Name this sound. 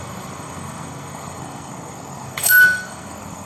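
steel target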